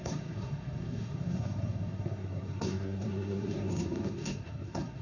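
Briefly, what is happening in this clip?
Scattered sharp metal clicks and taps as bolts are set into and handled on the camshaft holder of a Suzuki Satria FU cylinder head, over a steady low hum.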